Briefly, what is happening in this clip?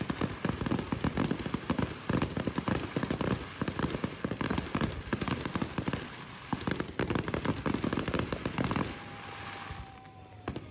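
Fireworks display: a rapid, dense barrage of bangs and crackles.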